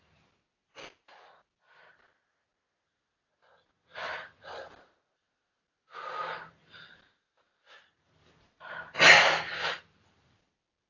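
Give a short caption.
A woman breathing hard through a set of push-ups done to near exhaustion.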